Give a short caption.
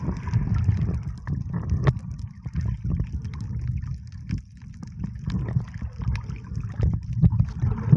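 Sea water heard from below the surface while snorkelling: a muffled low rumble of moving water with frequent clicks and crackles.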